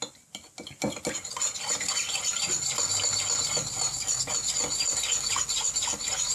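Silver spoon stirring honey, water and salt in a small glass bowl, clinking and scraping against the glass in quick strokes to dissolve the honey. A few scattered taps at first, then continuous fast stirring from about half a second in.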